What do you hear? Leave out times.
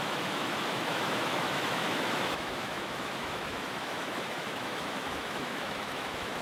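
A small river's white water rushing steadily over a rocky cascade.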